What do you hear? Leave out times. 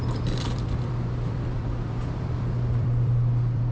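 A motor vehicle's engine runs with a steady low hum over continuous street noise.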